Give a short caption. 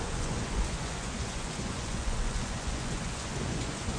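Thunderstorm: steady rain with rolling thunder.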